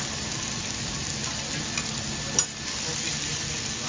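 Meat and sliced onions and vegetables frying on a hot steel flat-top griddle with a steady sizzle. A metal spatula clacks once against the griddle about two and a half seconds in, as the food starts to be turned.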